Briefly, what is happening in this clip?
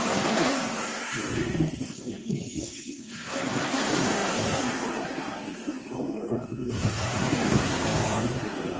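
Small sea waves breaking and washing up a fine-pebble shore.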